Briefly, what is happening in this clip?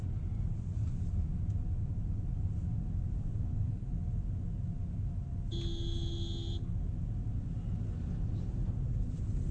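Steady low road and tyre rumble inside the cabin of a moving Honda City e:HEV hybrid sedan.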